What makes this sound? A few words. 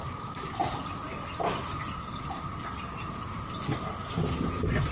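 insects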